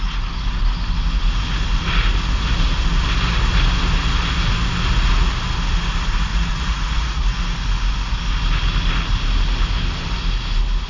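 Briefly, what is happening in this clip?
A motor vehicle's engine running steadily under load while climbing a mountain road, mixed with steady wind rushing over the camera's microphone.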